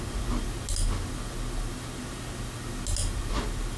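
Computer mouse button clicks: one click a little over half a second in, then three or four more close together near the end.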